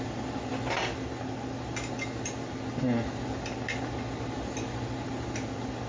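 Plastic hand-held lemon squeezer clacking over a cooking pot: one sharp click about half a second in, a short low sound a couple of seconds later, and a few light ticks, over a steady low hum.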